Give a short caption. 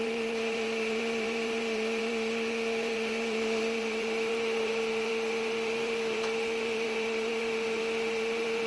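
A woodworking machine's electric motor starting up.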